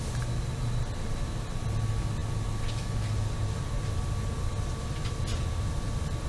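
Cabin noise inside a Stadler KISS double-deck electric train under way: a steady low rumble from running gear and track, with a faint steady whine above it.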